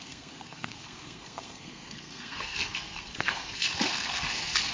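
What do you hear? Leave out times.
Aquatic plants being pulled up and rustled, with scattered small snaps.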